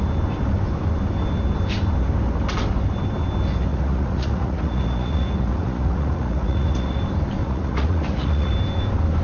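Steady low rumble of room noise, with a few sharp taps and brief thin squeaks from a marker writing on a whiteboard.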